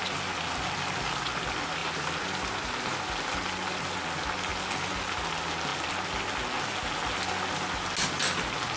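Vegetables sizzling as they cook in an aluminium pot on a gas burner, a steady hiss. A few sharp clicks come in the last few seconds.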